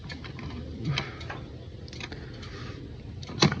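Small metal clicks and taps of hardware being fitted by hand onto the terminal studs of a car-audio fuse block, with one sharper click near the end.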